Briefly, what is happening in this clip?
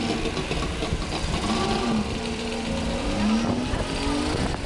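Small engine of a Berkeley microcar running, its note rising and falling as it revs.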